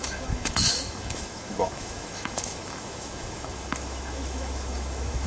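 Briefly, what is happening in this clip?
Tennis racket strings striking the ball on serves.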